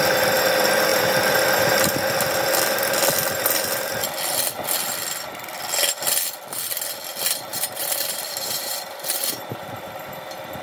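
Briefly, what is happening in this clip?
Hand turning chisel cutting a spinning burl-wood and epoxy blank on a wood lathe, a harsh, uneven scraping that rises and falls as the tool is worked along the blank.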